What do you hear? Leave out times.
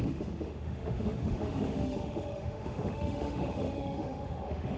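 Sydney double-deck electric train pulling into the platform alongside, its wheels clacking over the rail joints as the cars pass.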